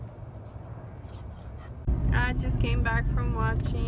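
A faint, quiet background gives way about two seconds in to a car's steady low cabin rumble, over which come several short, high-pitched vocal sounds.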